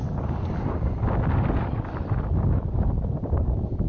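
Wind buffeting the microphone: a loud, uneven low rumble that flutters throughout.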